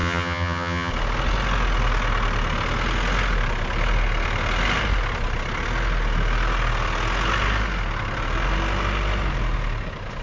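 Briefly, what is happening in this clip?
Sprinter motorhome running, a steady deep engine rumble under a broad rushing noise that rises and falls.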